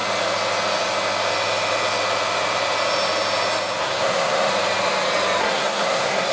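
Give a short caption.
Valve grinding machine running, its wheel grinding the face of a Chrysler 440 valve turning in the chuck: a steady machine hum, with a thin high whine that comes and goes in long stretches.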